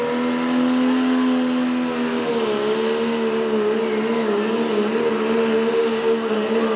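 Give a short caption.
Dodge Ram Cummins turbo-diesel pulling a weight-transfer sled.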